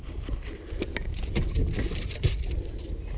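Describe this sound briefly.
Scattered knocks and clatter in a small fishing boat as a hooked fish is netted and handled, over a low steady rumble.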